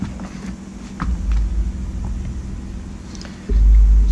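Handling noise of hands working electrical wires: faint small clicks and rustles as wire ends are twisted together, with two spells of low rumble, the louder one near the end.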